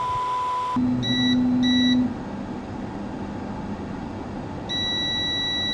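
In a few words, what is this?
3D printer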